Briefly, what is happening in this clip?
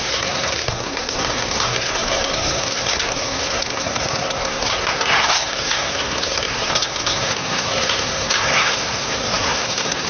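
Burger patties and eggs sizzling in oil on a flat-top steel griddle, a steady high hiss. Metal spatulas scrape and clink against the griddle plate again and again as the food is flipped and lifted.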